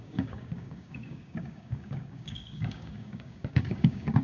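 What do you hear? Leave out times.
Indoor football in an echoing sports hall: irregular thuds of the ball being kicked and bouncing, with running footsteps and short squeaks of trainers on the hall floor.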